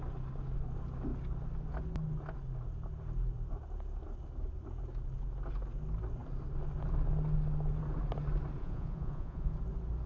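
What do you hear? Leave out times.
Off-road vehicle's engine running at low trail speed, a steady low drone with a wavering hum, heard from inside the cab. Short knocks and rattles come through now and then as it crawls over the rutted, muddy trail.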